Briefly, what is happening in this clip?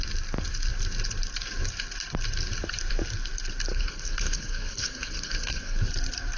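Underwater ambience on a rocky reef: a continuous crackle of irregular sharp clicks over a low hum.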